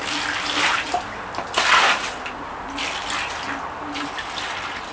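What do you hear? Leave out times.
Water poured in several separate splashes onto split firewood and the grass around it.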